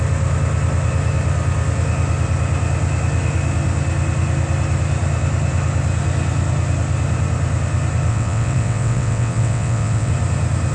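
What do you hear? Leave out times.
Direct Rail Services Class 88 locomotive idling at the platform, a steady low engine drone.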